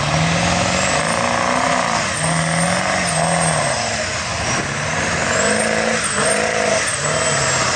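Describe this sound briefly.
Ford pickup's diesel engine revving hard over and over, its pitch climbing and falling, with a high whine rising and falling alongside it as the truck churns through mud.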